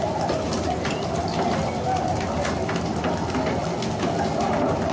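A flock of swans calling in the distance across open water: faint, wavering, pitched calls over a steady hiss scattered with small irregular ticks.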